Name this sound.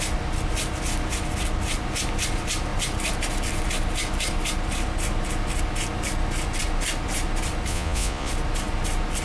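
paintbrush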